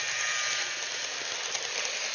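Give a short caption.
KATO N-gauge model trains running past on the layout track: a steady hiss with rapid wheel clicking over the rail joints.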